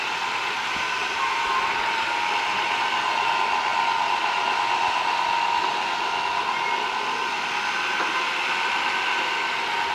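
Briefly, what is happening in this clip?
Roomba robotic vacuum cleaner running, a steady whirring of its vacuum motor and brushes with a high whine over it.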